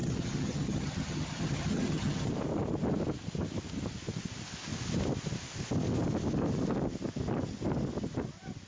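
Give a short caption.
Wind buffeting the camera's microphone.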